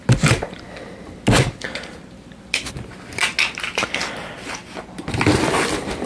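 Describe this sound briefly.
Cardboard shipping box and its packing tape being handled and opened: a string of separate short knocks and scrapes.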